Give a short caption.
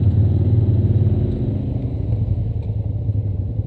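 ATV engine running under a rider on a rough trail, its pitch rising and falling as the throttle is opened and eased.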